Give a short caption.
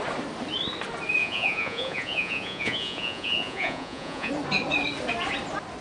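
Small birds chirping: many short, high chirps scattered throughout.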